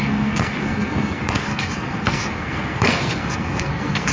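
Basketball dribbled on a painted outdoor hard court: four sharp bounces a little under a second apart.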